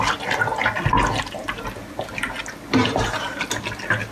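Wooden spatula stirring raw chicken pieces through a thick tomato-onion masala in a pot: wet, sloppy stirring with scattered clicks and a sharper knock about a second in.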